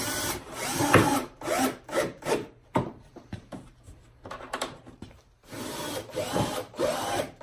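Cordless drill/driver driving star-drive speed lag screws through a plastic sled into a wooden board. The motor makes two longer runs, one near the start and one about five seconds in, with its pitch sagging and rising under load. Short trigger bursts follow each run as the screws are snugged tight.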